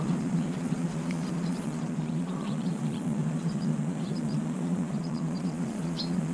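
Small birds chirping in short, high notes, scattered through and coming more often near the end, over a steady low rumble.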